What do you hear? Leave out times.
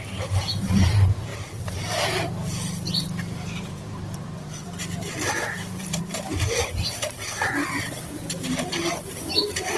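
Gritty sand-cement mix with small stones being squeezed and crumbled by hand in a pan: a continuous irregular grainy crunching and rasping, with grit pattering as it pours back down.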